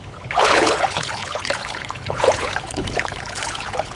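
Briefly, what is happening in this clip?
Lake water splashing and sloshing as a person moves through it, in irregular splashes.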